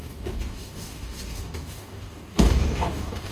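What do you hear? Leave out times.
Aikido practitioners' bodies thudding onto the mats as they take breakfalls after throws.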